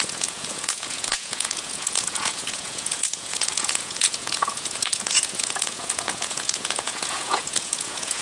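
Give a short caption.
Wood campfire crackling, with irregular sharp pops and snaps from the burning wood.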